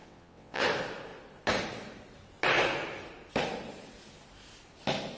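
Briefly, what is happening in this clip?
A soldier's boots stamping in military marching steps on a hard floor.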